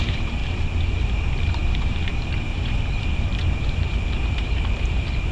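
Raccoon feeding from a dish of seed: irregular small clicks and crunches of chewing and of the dish being nosed. These come over a steady high-pitched whine and a low rumble.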